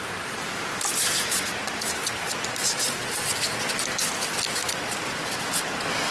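Close handling noise: a run of small clicks and scrapes as a plastic Dexcom sensor unit is picked up and pressed into a hole cut in a piece of corrugated cardboard. The clicks stop about four and a half seconds in.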